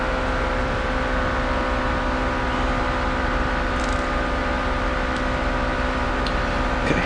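Steady mechanical hum of running shop equipment, with a few faint light clicks of metal engine parts being handled.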